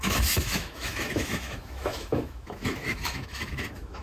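Cardboard sleeve of a ready-meal box being handled and turned in the hand, rubbing and scraping. The loudest handling comes in the first half second, followed by faint scattered rustles and small knocks.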